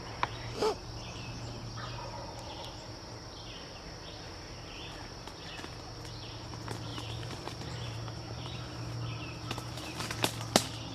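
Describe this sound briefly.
A steady chorus of insects.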